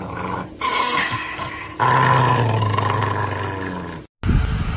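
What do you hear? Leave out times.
Dog growling with bared teeth in two long growls, each starting loud and fading away, while its head is patted.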